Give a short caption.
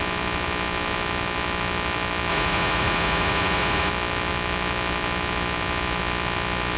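Steady electrical hum with hiss, unchanging throughout, with no game sound in it.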